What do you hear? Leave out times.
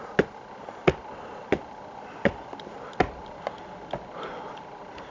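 Footsteps of shoes on concrete steps and a stone path.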